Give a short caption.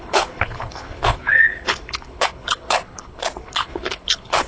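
Close-up chewing and lip-smacking of a person eating rice and curry by hand, a long irregular run of wet clicks.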